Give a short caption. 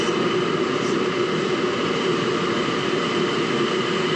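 Milk poured in a steady stream into a large aluminium pot of tea on the boil.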